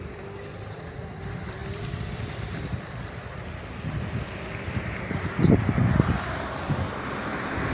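Wind buffeting the phone's microphone over a steady rush of outdoor traffic noise. The gusts are strongest about five and a half seconds in, and the rush swells near the end.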